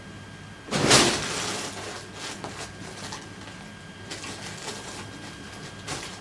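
A cat moving on carpet and pawing at a toy: a loud rustling scuff about half a second in, then scattered softer rustles and taps.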